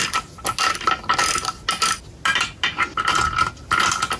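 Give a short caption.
Socket ratchet clicking in short repeated runs as the handle is swung back and forth, tightening the 5/8 nuts that hold a MerCruiser outdrive's upper unit to its lower unit.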